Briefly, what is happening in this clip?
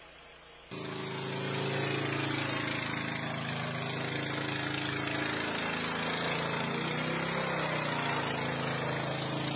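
An engine running steadily.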